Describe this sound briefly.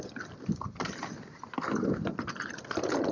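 Mountain bike riding fast down a dirt singletrack: tyres crunching over the trail amid a stream of clicks and rattles from the bike, with louder rushes of noise.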